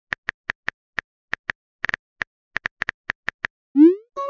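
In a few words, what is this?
phone keyboard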